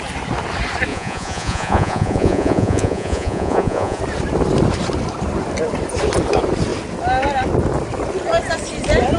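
Wind rumbling on the microphone, with people's voices in the background that become clearer near the end.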